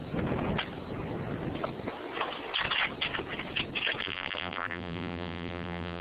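A quick, irregular run of light clicks, about a dozen packed into two seconds near the middle, over faint room tone.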